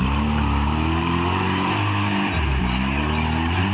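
Off-road jeep's engine revving under load as it works through deep mud, the revs rising and falling with a sharp dip and pick-up about two and a half seconds in.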